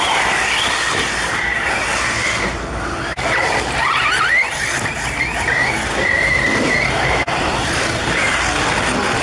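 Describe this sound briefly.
Electric 1/8-scale RC buggy's motor and drivetrain whining as it drives over the whoops, the pitch rising and falling with the throttle.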